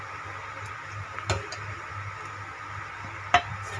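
Steel ladle stirring thick kadhi in a metal pot, knocking against the pot twice, the second knock near the end the louder, over a steady background hum.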